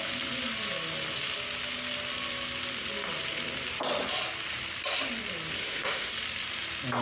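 Sisig sizzling steadily on a hot cast-iron sizzling plate, with a metal spoon clinking against the plates four times, about a second apart, in the second half.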